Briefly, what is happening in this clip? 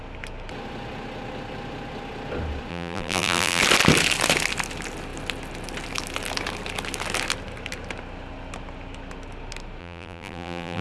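Brittle objects cracking and crunching as a car tyre rolls over them.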